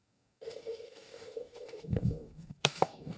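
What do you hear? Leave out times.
Powder coating gun spraying powder paint.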